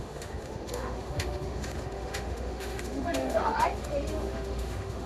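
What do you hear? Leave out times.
Downtown outdoor ambience.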